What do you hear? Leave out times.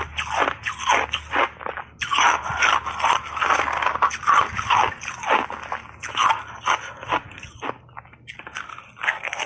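Refrozen ice chunks coated in matcha and milk powder being crunched and chewed, a rapid run of crisp cracks close to the microphones.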